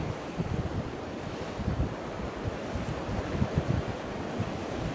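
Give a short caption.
Sea waves breaking and washing against a rocky shore in a continuous surf noise, with wind buffeting the microphone.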